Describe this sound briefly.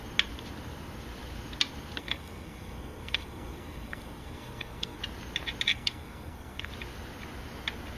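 Irregular sharp metal clicks and taps of a hand wrench working a bolt on a motorcycle's chrome air-filter bracket, coming in small clusters.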